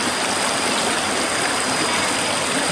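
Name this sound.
river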